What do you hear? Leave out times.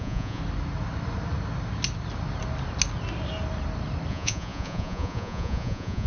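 Steel scissors snipping leaves and thin shoots off a young peepal (Ficus religiosa) tree.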